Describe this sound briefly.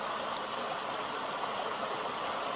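Creek water running over and between boulders, a steady rushing.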